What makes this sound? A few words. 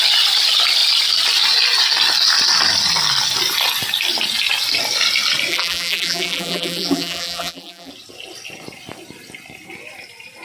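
frying fish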